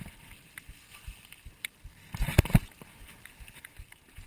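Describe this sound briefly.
Mountain bike riding over a bumpy sandy dirt singletrack: constant rattling and clicking from the bike.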